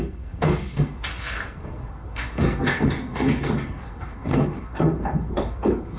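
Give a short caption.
Irregular wooden knocks, taps and scuffs as a 3/4-inch plywood top is shifted and handled on a 2x4 workbench frame.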